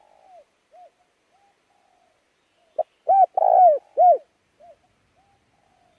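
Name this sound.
dove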